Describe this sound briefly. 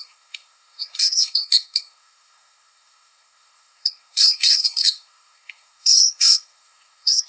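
Small rodent squeaking.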